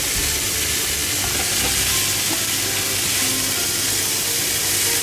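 Ground meat and shredded vegetables (carrot, enoki, komatsuna) sizzling steadily as they are stir-fried in a frying pan.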